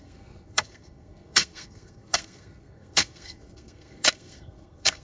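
Steel shovel blade chopping down into a hardened, packed snow pile, about seven sharp strikes, one every second or a little less.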